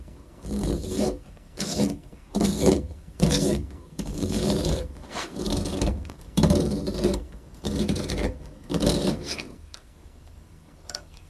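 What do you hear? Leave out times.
Ebony cello peg being turned by hand in a peg shaper.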